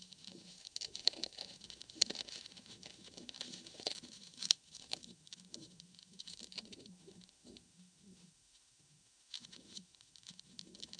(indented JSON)
{
  "title": "Lithuania, Nuodeguliai, ants on the stump",
  "date": "2011-07-29 13:20:00",
  "description": "Old village cemetery, some half rotten birch inn the middle of it. And the anthill at the birch. I placed contact mics and so here are ants walking through on wood and wind playing",
  "latitude": "55.57",
  "longitude": "25.74",
  "timezone": "Europe/Vilnius"
}